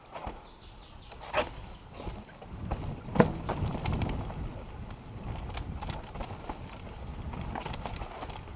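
Mountain bike rolling down rocky dirt singletrack: tyres rumbling over dirt and stones while the bike's frame and chain rattle and click. Sharp knocks about one and a half and three seconds in as the wheels strike rocks, the second the loudest.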